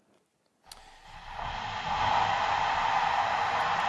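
Fire hose stream flowing 180 gallons per minute at 50 psi, spraying water across a test room: a steady rushing noise that starts with a click about a second in and builds up over the next second.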